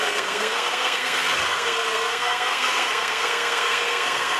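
Personal blender's motor running, whirring a green smoothie of kale, cucumber, celery, ginger, mint and water, held down on the base. A steady whine whose pitch wavers slightly.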